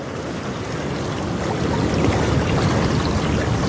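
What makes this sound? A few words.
rushing water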